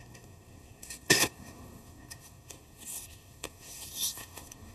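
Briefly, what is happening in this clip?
Handling noise of a plastic toy plane-launcher gun and a flat white toy plane.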